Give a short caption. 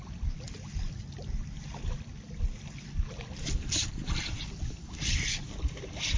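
Wind buffeting the microphone as a steady low rumble with irregular thumps.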